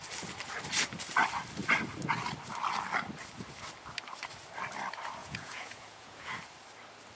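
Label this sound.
dog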